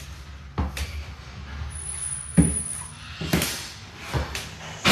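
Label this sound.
footsteps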